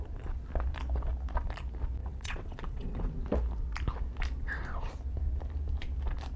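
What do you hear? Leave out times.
Close-miked chewing of tandoori chicken: a steady run of wet mouth clicks and smacks.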